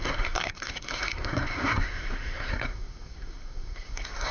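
Leaves and twigs brushing and crackling against a handheld camera carried through undergrowth along a fallen log: a few sharp cracks, the loudest about half a second in, then a stretch of rustling and scraping.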